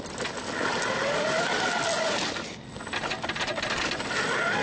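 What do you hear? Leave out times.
Small electric motor and gearing of a motorized Tonka toy tow truck whining as it drives, its pitch rising and falling as it speeds up and slows, with the loudness swelling and dropping several times.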